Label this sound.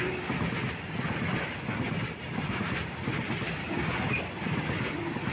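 freight train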